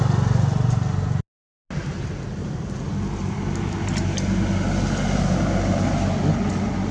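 Steady hum of a motor vehicle's engine running nearby, cutting out completely for about half a second around one and a half seconds in, then continuing with a few faint clicks.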